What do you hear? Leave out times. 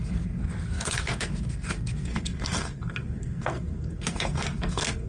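Small clear plastic packet of V-wheel hardware crinkling as hands open it and tip out the parts: an irregular run of sharp crackles, louder now and then.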